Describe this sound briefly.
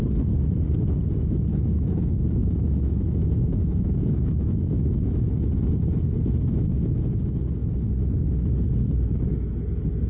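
Honda NC750X DCT motorcycle's parallel-twin engine running at a steady cruise, mixed with wind rush on the rider's microphone.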